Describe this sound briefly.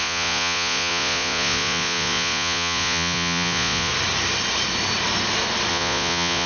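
Lycoming LTS101 turboshaft helicopter engine running steadily.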